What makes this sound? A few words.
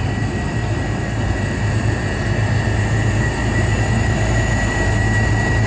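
ambient drone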